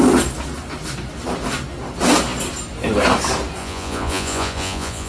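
A few brief soft knocks and rustles of things being handled, about a second or two apart.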